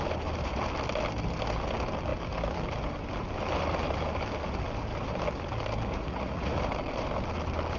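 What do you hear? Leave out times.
Rain pouring down in a thunderstorm.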